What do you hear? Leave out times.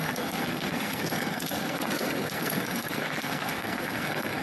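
Steady outdoor hiss with many scattered light clicks and crackles, irregular rather than rhythmic.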